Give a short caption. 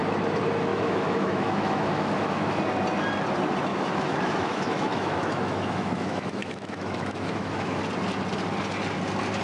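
Dynapac cold milling machine working: a steady, loud diesel engine hum under the grinding rumble of the cutting drum eating asphalt, with millings pouring off the conveyor into a side-dump trailer.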